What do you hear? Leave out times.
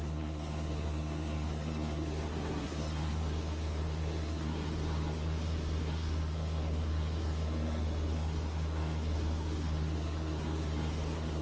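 Cessna 152's four-cylinder Lycoming O-235 engine and propeller idling steadily on the ground, with a low drone and even overtones.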